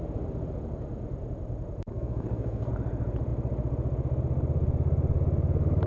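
Honda CB500F's parallel-twin engine running under way, a low, even pulsing. It drops out sharply for a moment about two seconds in, then grows steadily louder as the throttle is opened.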